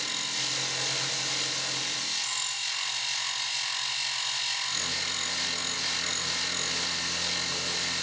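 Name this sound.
milling machine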